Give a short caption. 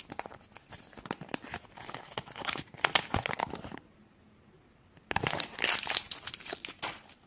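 Foil and plastic Kinder Joy egg wrappers being handled and peeled open: crinkling and tearing in dense crackly bouts with short pauses between them.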